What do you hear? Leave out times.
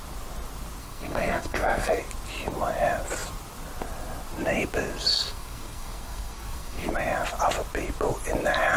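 A man whispering, in four short groups of phrases with brief pauses between them.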